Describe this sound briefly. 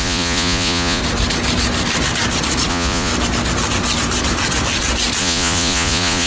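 400-grit sandpaper rubbed by hand over the fret ends along the edge of a guitar fretboard, in quick back-and-forth strokes that round over and smooth the fret ends.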